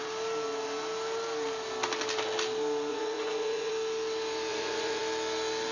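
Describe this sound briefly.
Bagless upright vacuum cleaner running over a shag rug.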